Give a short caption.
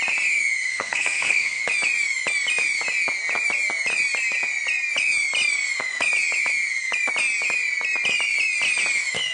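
Saturn Missile firework batteries firing nonstop: a dense stream of overlapping whistles, each falling in pitch, mixed with rapid sharp pops.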